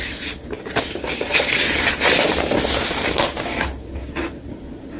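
A vinyl LP being slid out of its paper inner sleeve: soft papery rustling and rubbing with a couple of light clicks, falling quieter after about four seconds as the bare record is handled.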